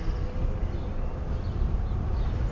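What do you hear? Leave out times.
Wind buffeting and rumbling on the microphone while riding.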